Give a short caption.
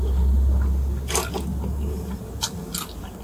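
Biting and chewing pepperoni pizza.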